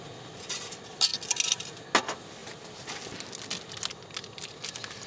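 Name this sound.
cookware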